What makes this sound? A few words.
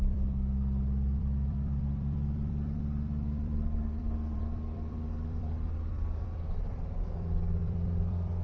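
van engine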